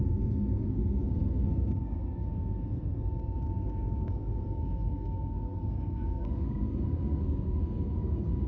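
Airliner cabin noise in flight: a loud, steady rumble of engines and airflow with a faint steady whine above it, cutting in abruptly just after the start and cutting off just before the end.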